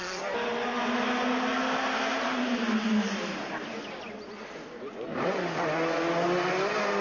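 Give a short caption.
Single-seater racing car engines revving hard up through the gears and easing off for the bends, as several cars climb the hill one after another.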